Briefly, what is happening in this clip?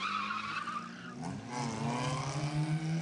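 Rally car engine revving hard, the pitch rising and falling through gear changes as the car slows for a bend and accelerates away.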